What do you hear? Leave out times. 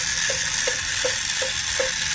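Miniature RC paddy tractor's small geared motor running with a steady whirring hiss.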